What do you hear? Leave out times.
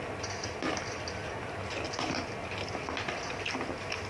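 Wooden spoon clicking and scraping against a plastic food box while rice is stirred, in small, irregular clicks.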